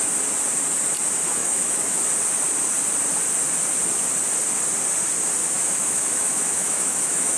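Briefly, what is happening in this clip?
Stream water rushing through a narrow rock gorge at an inflow, a steady unbroken wash of noise. A steady high hiss sits over it throughout.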